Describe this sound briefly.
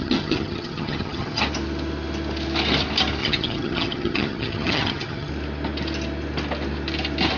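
Komatsu hydraulic excavator's diesel engine running steadily while its bucket digs and scrapes through soil and roots, with frequent sharp knocks and clatters.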